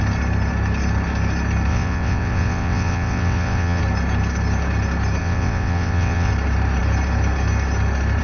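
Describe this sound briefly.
Heavy diesel engine idling steadily: a low, even drone with a faint regular pulse.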